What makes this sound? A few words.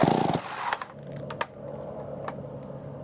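chainsaw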